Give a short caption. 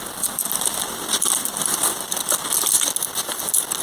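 Wooden lace bobbins clicking and knocking together as they are lifted and crossed over a lace pillow: a scatter of light, irregular clicks.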